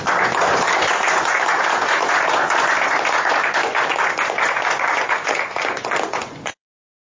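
Applause from a small roomful of people, a dense patter of hand claps that cuts off abruptly about six and a half seconds in.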